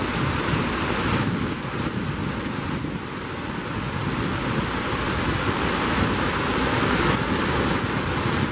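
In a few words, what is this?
rain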